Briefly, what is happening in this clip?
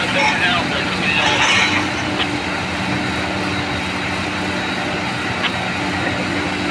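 Steady low diesel drone of heavy mining machinery: a Tata Hitachi 1900 hydraulic excavator working beside a haul truck.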